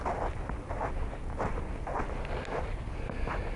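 Footsteps on snow crusted with ice from freezing rain and sleet, each step breaking through the crust, about two steps a second with a few sharper cracks.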